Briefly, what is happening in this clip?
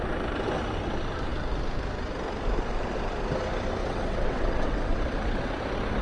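City street traffic: motor vehicles running past amid the steady noise of the street.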